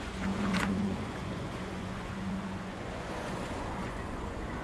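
Cars driving past one after another on a street, a steady run of tyre and engine noise that is loudest about a second in.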